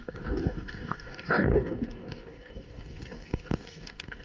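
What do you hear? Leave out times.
Underwater sound through a diving camera's housing.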